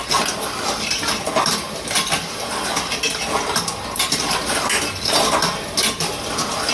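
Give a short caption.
Homemade briquette press being turned by hand through a bicycle chain and sprockets.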